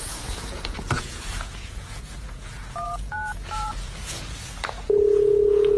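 Three short telephone keypad touch-tones (DTMF beeps) in quick succession about two and a half seconds in, then, about four and a half seconds in, a loud steady phone-line tone that holds for about two seconds as the call goes through. A few faint taps and clicks come before.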